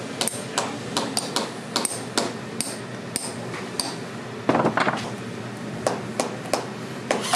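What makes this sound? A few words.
hammer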